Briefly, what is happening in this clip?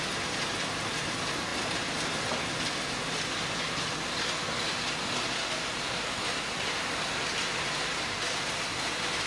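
Radiator recycling machine running: a steady, dense hiss and patter of crushed copper and aluminium radiator granules shaking across the vibrating separating table and conveyor, with a faint low machine hum underneath.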